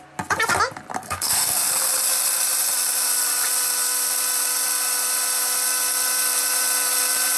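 Magic Bullet blender motor running at full speed, grinding whole dry spices (peppercorns, fennel, cumin and anise seeds) into powder. It switches on about one and a half seconds in and runs steadily at one pitch.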